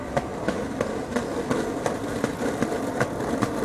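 Skateboard rolling on hard ground: a steady rumble from the wheels, with a sharp click about three times a second.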